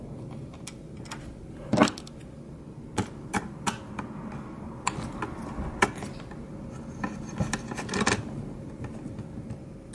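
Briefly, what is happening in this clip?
Irregular clicks and taps of a small Phillips screwdriver and screws against the hard plastic underside of an HP Stream Mini desktop as the screws are driven back in.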